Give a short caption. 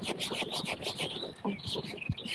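Rustling and crackling of dry bamboo leaves and stalks being pushed through and handled, with birds chirping on and off.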